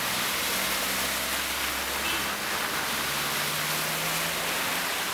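Cars driving slowly through floodwater on a street, tyres pushing through running water, over a steady rushing hiss with a low engine hum underneath.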